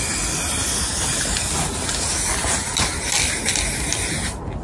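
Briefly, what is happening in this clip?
Aerosol spray-paint can hissing on and off as black paint is sprayed onto a steel barbecue grill.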